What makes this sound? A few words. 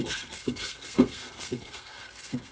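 handling noise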